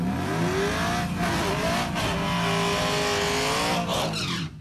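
Modified Dodge Charger Hellcat's supercharged 6.2-litre V8 revving high in a burnout on drag radials, the rear tyres spinning and screeching. The revs climb at the start, hold high with a couple of brief dips, then drop off abruptly near the end.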